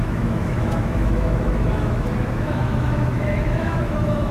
church singers rehearsing, Houston, Texas - church singers
*Binaural* Heard this group practicing from outside a classroom just after voting. I don't speak spanish, and don't recognize the hymn, but will say that hearing/seeing this group in this candid way calmed me right down after waiting in line for three hours to vote with too many other people.
Church Audio CA14>Tascam DR100 MK2